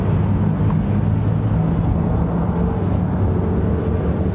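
A steady low drone of an engine running.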